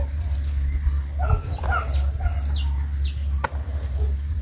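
Backyard poultry and small birds calling: a quick run of high, falling chirps from about one and a half to three and a half seconds in, over lower short clucking calls.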